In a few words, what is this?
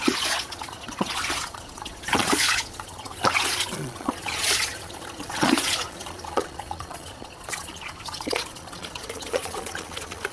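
water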